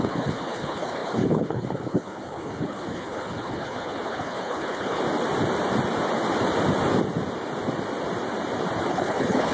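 Steady rushing of a river in flood, its fast, churning water running high after heavy storm rain.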